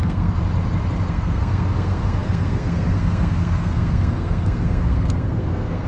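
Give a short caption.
Steady low engine drone and road noise of a truck on the move, heard from inside its cab.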